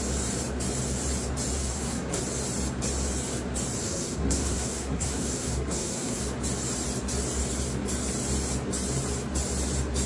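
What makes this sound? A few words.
spray can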